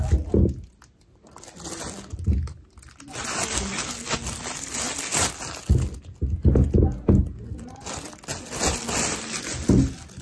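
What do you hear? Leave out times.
Thin clear plastic bag crinkling and rustling close up as peeled potatoes are pulled out of it, in several bouts with short pauses. A few dull knocks come as the potatoes are set on a wooden cutting board.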